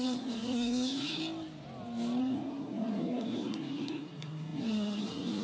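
Rally car engines revving up and down hard as the cars slide through a loose dirt section, with a hiss of dirt spraying from the tyres. A second car comes through near the end.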